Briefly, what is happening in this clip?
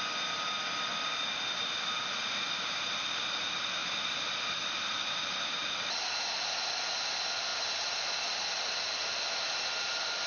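Jet engine running on the ramp: a steady rushing hiss with high whining tones.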